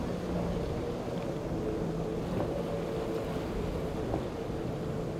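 Sea-Doo jet boat engine running steadily: a low drone with a higher held tone above it, over a rushing background of wind and water.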